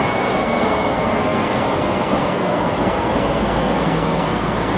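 Steady city street traffic noise, with a deeper low rumble from a passing vehicle coming in about three seconds in.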